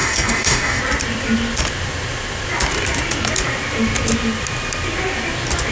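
Typing on a computer keyboard: faint, scattered key clicks in short runs, with one louder click just before half a second in.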